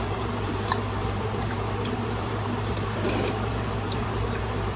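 Someone chewing a mouthful of pastry-wrapped hot dog, with a few soft, wet mouth clicks, over a steady low hum.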